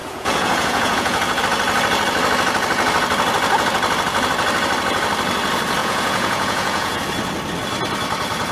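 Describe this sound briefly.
Tractor engine idling.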